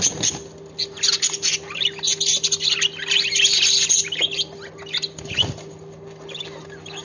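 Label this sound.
budgerigar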